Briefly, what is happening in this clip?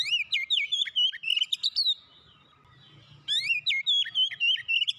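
Oriental magpie-robin (kacer) singing.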